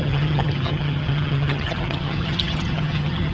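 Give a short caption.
Oar strokes and water splashing and dripping around a small rowed boat.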